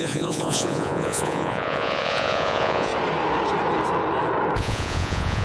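Amateur phone-camera war footage: a voice at first, then, nearly five seconds in, a sudden deep rumble of a large explosion that carries on, heard through a phone's microphone.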